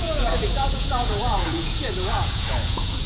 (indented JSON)
{
  "title": "陽明運動公園, Taoyuan City - tennis court",
  "date": "2017-07-15 18:56:00",
  "description": "Walking in the tennis court, Cicadas, sound of birds, Traffic sound",
  "latitude": "24.98",
  "longitude": "121.31",
  "altitude": "109",
  "timezone": "Asia/Taipei"
}